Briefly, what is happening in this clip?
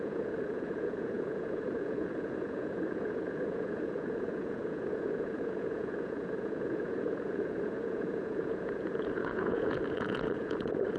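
Steady rushing hum of river current picked up by a camera submerged on the riverbed.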